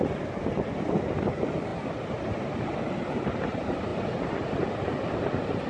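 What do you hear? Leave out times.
Wind buffeting the microphone in a steady low rush with small gusts, over the wash of ocean surf.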